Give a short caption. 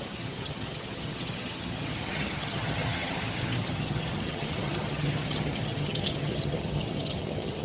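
Heavy rain falling steadily, with close drips ticking sharply now and then.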